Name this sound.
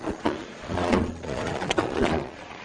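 handling noise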